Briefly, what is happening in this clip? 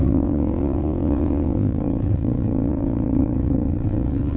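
Motor vehicle engine running steadily at a nearly constant pitch.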